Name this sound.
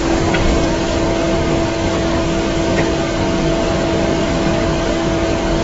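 hum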